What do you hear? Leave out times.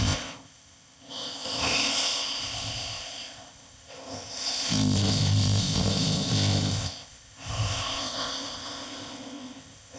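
A person snoring in a slow, regular rhythm.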